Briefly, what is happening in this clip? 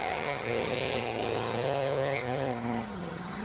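BMW saloon doing a burnout: the engine is held at high revs over the hiss and screech of spinning tyres.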